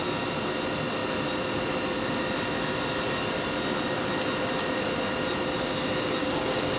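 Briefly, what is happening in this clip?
SPC flooring extrusion line running.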